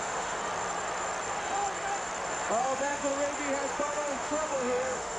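Arena crowd noise, with a voice shouting over it from about halfway through. A thin, steady high-pitched whine runs under it all.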